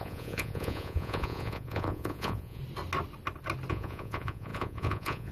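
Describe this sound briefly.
Irregular clicks and taps of hands and a screwdriver knocking against the plastic and metal parts inside an opened DVD/VCR player.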